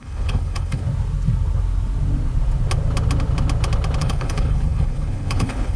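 Ford Police Interceptor Utility SUV rolling slowly into a driveway with its engine running low. Bursts of creaking and clicking from the chassis come about three seconds in and again near the end; the owner puts these down to the body flexing as it goes over the driveway lip.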